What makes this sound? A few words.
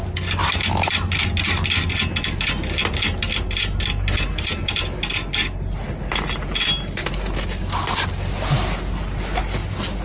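lug nuts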